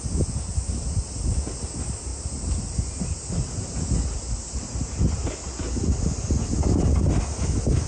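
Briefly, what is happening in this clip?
Steady high-pitched insect chirring with low, uneven rumbling underneath.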